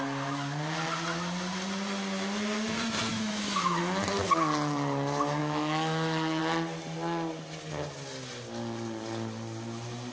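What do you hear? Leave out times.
Honda Brio's engine revving hard and held at high revs as the car slides through slalom turns, with tyres squealing and skidding on the asphalt.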